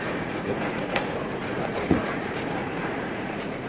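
Fillet knife cutting into a bluegill, faint quick scraping strokes of the blade through flesh and scales, with a sharp click about a second in.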